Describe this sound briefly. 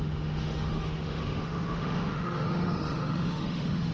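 Diesel engine of a Peterbilt semi-truck pulling a loaded lowboy trailer, heard from the load behind the cab. The engine holds a steady drone for most of the time.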